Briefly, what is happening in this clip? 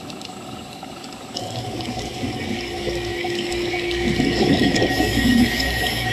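Underwater sound picked up by a diver's camera.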